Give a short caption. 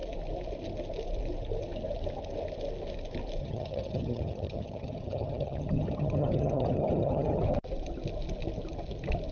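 Scuba diver's exhaled bubbles gurgling and rumbling past an underwater camera.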